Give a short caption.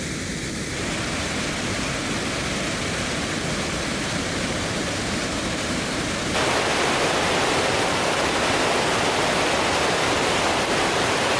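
Reservoir bellmouth overflow spillway in full flood: water pouring over the rim and down the shaft in a steady rush.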